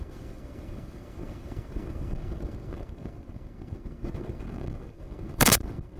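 Steady low rumbling room noise, like air moving over the microphone, with one short, sharp bang about five seconds in that is the loudest sound.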